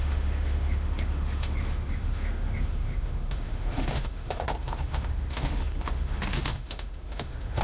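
Footsteps crunching and snapping through dry brush, twigs and dead branches, crackling most densely in the second half. Between about a half and three seconds in, a bird gives a run of short chirps, about three a second, over a low steady hum.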